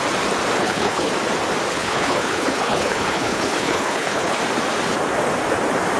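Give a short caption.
Hagoromo Falls, a tall tiered waterfall, pouring: a steady, dense rush of falling water.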